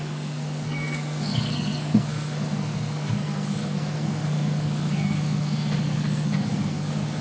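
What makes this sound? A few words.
outdoor ambience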